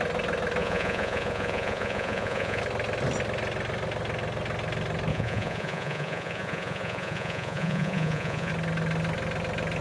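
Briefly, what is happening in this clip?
Kubota L3010 HST compact tractor's three-cylinder diesel engine running steadily as the tractor drives.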